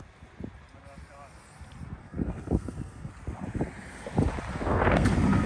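Wind buffeting the microphone, with scattered low knocks. Engine noise from nearby machinery or traffic builds near the end.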